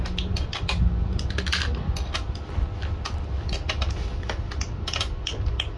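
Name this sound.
bicycle tool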